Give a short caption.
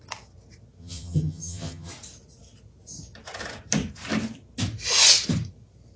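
Small parts and hand tools being handled on a workbench: scattered light clicks, taps and knocks.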